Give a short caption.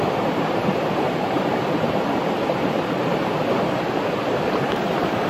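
Steady rush of a flowing stream.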